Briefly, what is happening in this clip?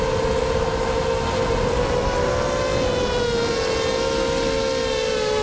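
FPV miniquad's brushless motors and propellers whining in flight. Several close tones drift apart and back together, dipping and rising as the throttle changes, over a steady rush of air.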